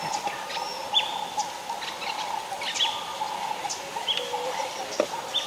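Several birds calling: short, high whistled notes, some with a quick downward hook, coming every half second or so over a steady, lower background chorus.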